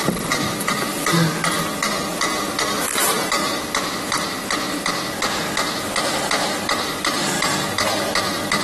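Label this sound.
ticking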